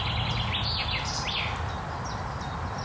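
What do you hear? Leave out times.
Hatchet chopping into a thin green sapling near its base.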